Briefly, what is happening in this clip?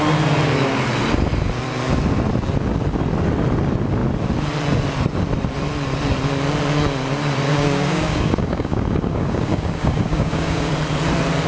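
Small multirotor drone's electric motors and propellers whirring steadily, the pitch shifting up and down as it flies, with a noisy rush of air.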